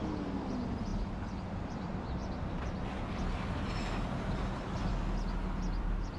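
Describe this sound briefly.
City street traffic: vehicle engines running and passing, over a steady low hum.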